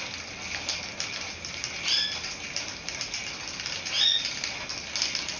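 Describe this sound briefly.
Motorized Flutterfly butterfly cat toy running with a steady whir as the butterfly spins around its base.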